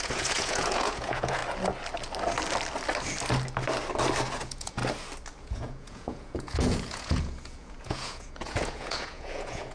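Plastic packaging bags crinkling and rustling as bagged metal microphone-arm parts are pulled out of a cardboard box, with scattered small clicks. A single solid thump about two thirds of the way through as a bagged part is set down on the table.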